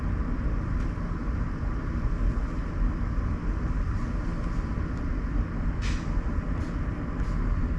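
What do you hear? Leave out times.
Steady low hum and whir of an old laptop running, its hard drive failing and noisy. Faint single clicks come now and then as menus and settings are clicked open.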